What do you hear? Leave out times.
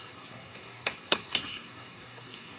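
Eating close to the microphone: irregular sharp clicks and taps of cutlery against a plate, about a dozen.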